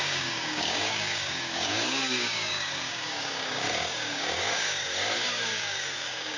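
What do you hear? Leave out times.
Yamaha SR125's single-cylinder four-stroke engine running on the stand. The throttle is blipped repeatedly.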